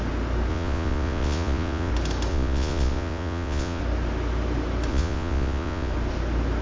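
Computer mouse clicks, scattered singly and in quick runs of two or three, over a steady low electrical hum.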